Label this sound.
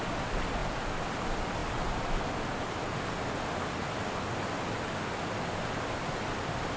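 spillway water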